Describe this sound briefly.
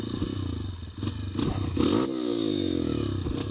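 Dirt bike engine running while the bike climbs a rocky trail, with frequent knocks and clatter as it rides over rocks.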